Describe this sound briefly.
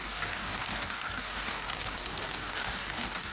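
HO scale model trains running over KATO Unitrack track and a model truss bridge.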